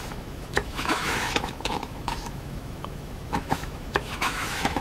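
Pages of an album photobook being turned by hand: faint paper rustles about a second in and again near the end, with small taps and clicks between.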